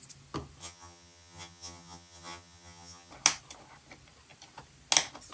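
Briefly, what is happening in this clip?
A precision Torx screwdriver backs out the small logic-board screws of a 2012 Mac mini: scattered light clicks and scratchy metal-on-metal rubbing as the bit turns and the screws come loose.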